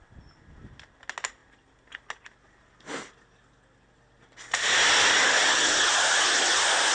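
A few light knocks and a short whoosh. Then, about four and a half seconds in, a pressure washer jet starts suddenly and sprays water steadily onto porcelain patio slabs with a loud hiss.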